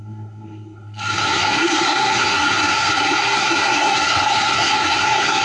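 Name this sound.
jigsaw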